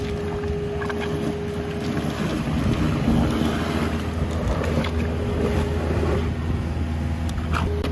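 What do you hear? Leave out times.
Boss Vac 4310 hydrovac's vacuum blower and engine running steadily, with a low hum and a higher steady tone, while the suction tube sucks wet dirt and stones out of a hole. Stones and clods clatter and rattle up the tube.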